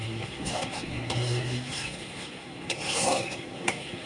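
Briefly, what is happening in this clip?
Flat metal spatula stirring and scraping a mustard-and-poppy-seed spice paste as it sizzles in hot oil in a steel kadai. A steady fry hiss, broken by several sharp scrapes of the spatula against the pan.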